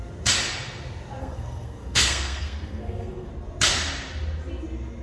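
Loaded barbell with bumper plates striking the rubber gym floor in a steady rhythm of three sharp impacts about 1.7 seconds apart, each ringing out and dying away in the hall.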